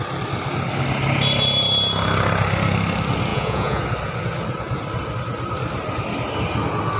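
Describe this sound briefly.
Street traffic.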